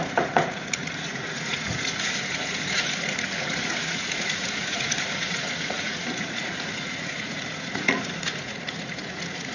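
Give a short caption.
Eggs frying and sizzling in oil in a non-stick pan while a spatula stirs and scrambles them, scraping across the pan.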